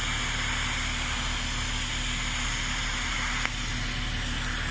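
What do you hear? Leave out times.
TIG welding arc on a pipe joint hissing steadily, with a low electrical hum underneath.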